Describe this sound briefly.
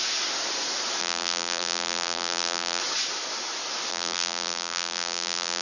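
High-velocity pet dryer running continuously: a loud, steady rush of air with a strong high hiss over a steady motor hum. It is blowing loose hair and dead skin out of a dog's dry coat before a bath.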